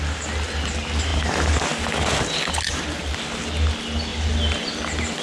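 Light rain hiss with wind rumbling on the microphone, and a single sharp click about two and a half seconds in.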